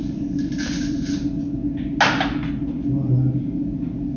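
A single pistol shot about two seconds in: one sharp crack with a short tail of echo, over a steady low hum.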